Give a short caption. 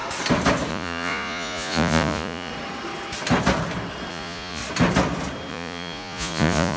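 Mechanical power press stroking on steel strip fed by a servo roll feeder.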